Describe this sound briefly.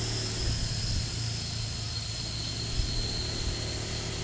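Hino truck's diesel engine working hard as it pulls a container trailer uphill.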